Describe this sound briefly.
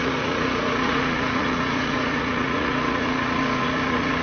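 Small gas snowblower engine running steadily while it clears and throws snow.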